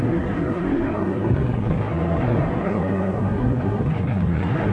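Aircraft engines droning steadily, joined about one and a half seconds in by a dense spell of explosions and gunfire.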